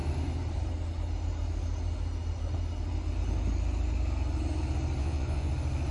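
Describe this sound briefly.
Heavy diesel engine running hard under load, a deep steady drone that revs up and eases back down several times.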